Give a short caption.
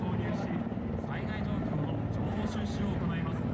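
Fire department rescue helicopters flying low overhead: steady rotor and turbine engine noise. A large twin-engine Super Puma-type helicopter passes close by.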